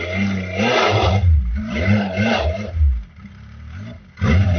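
Snowmobile engine revving hard in three bursts as the sled is driven up a loading ramp, its pitch rising and falling with each throttle blip.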